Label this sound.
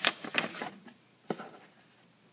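handling noise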